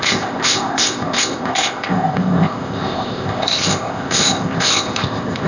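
Ratchet wrench clicking in two short runs as already-loosened bolts are backed out of the engine's lower front.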